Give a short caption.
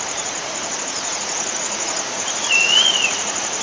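Insects chirring in a steady high-pitched drone.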